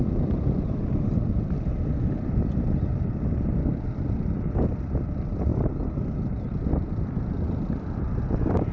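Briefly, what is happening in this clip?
Steady low rumble of a vehicle driving along the road, with wind noise and occasional knocks.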